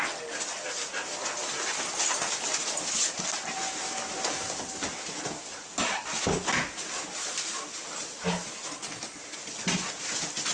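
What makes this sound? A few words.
puppy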